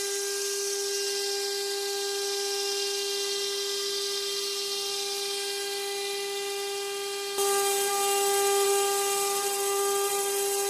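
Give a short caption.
CNC router spindle whining at a steady high pitch while its V-bit engraves a wooden door panel.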